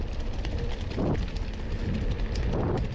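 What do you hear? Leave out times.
Wind buffeting an action camera's microphone as a mountain bike rolls fast over a rocky dirt road and cobbles. Under the steady rumble are scattered knocks and rattles from the tyres and bike.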